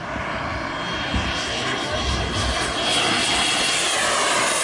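Turbine engine of a ViperJet RC model jet making a low pass: a steady high whine over a rushing jet roar that grows louder over the first three seconds and stays loud. Near the end the pitch sweeps as the jet goes by.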